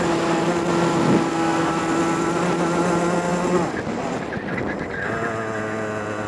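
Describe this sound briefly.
Onboard sound of a DMAX racing kart's two-stroke engine at speed on a lap.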